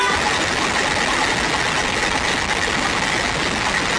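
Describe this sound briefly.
Electric motor of an RC buggy whining steadily over a rushing noise as it drives along.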